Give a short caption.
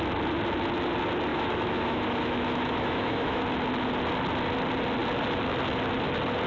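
Motorcycle engine running at cruising speed under a loud, constant rush of wind and road noise.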